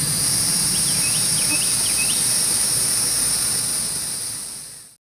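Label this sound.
thunderstorm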